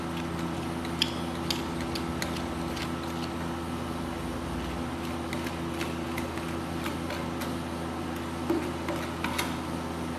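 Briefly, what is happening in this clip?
Steady hum of a rolled-ice-cream cold-plate machine's refrigeration unit, with a few sharp clicks and light scrapes of metal spatulas on the frozen steel plate as the ice cream base is spread flat.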